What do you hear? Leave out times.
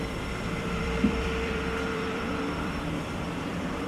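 Motor vehicle traffic on a city street.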